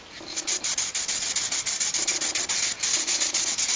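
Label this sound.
spray can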